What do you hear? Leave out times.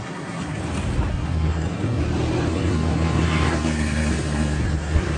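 A motor vehicle passing close by.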